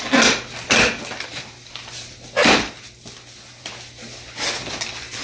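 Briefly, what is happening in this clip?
Cardboard box being opened by hand: the flaps are pulled apart and the cardboard rubs and scrapes.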